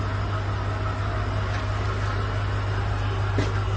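Steady low electrical hum with a light hiss, broken by two faint ticks.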